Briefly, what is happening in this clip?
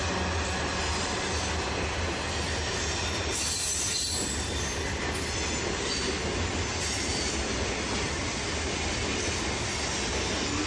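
Freight train's grain hopper wagons rolling past, a steady rumble of wheels on rail with high wheel squeals now and then.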